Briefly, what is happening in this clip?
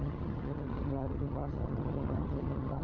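Motorcycle ride heard from the rider's seat: a steady rush of wind and engine noise with street traffic around.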